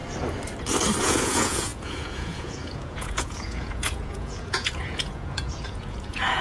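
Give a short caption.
Spicy fire-chicken instant noodles slurped up with chopsticks in three long, wet sucking draws, with short smacking clicks of chewing in between.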